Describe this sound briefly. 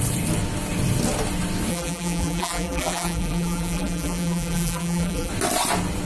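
A brush and a plastic container handled in a stainless steel sink while a cleaning paste is spread: a few scattered light knocks and clicks against the steel over a steady low hum.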